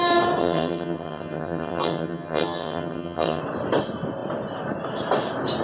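Train running slowly through a station, heard from an open coach door: a train horn sounds for about a second at the start, then the wheels clack over rail joints and points several times over a steady running rumble.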